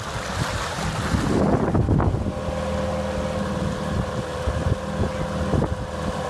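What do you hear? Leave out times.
Tohatsu 9.8 two-stroke outboard motor running steadily under way, with water rushing past the inflatable dinghy's hull and wind buffeting the microphone in irregular thumps.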